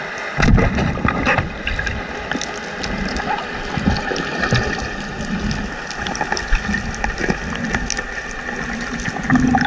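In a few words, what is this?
speargun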